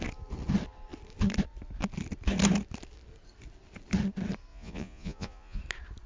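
Bottle gourd kofta balls deep-frying in hot oil in a kadhai: the oil sizzles and crackles, with several louder sharp bursts as more kofta go in.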